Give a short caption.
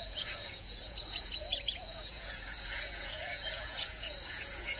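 Insects chirping outdoors: a faint, high-pitched chirp repeated in a steady, even rhythm throughout.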